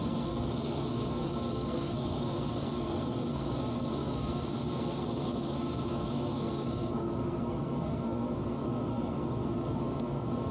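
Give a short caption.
Central air-conditioner condenser unit running steadily, an even hum of compressor and fan with a few fixed tones.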